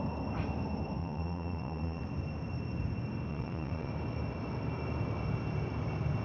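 Steady low rumble of outdoor background noise, with a faint, steady high-pitched whine over it and one faint click about a second in.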